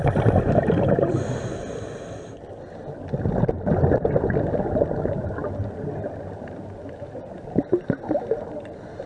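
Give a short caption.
Scuba diver's regulator breathing heard underwater.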